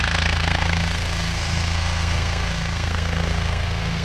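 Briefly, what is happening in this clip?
Helicopter running with its rotor turning.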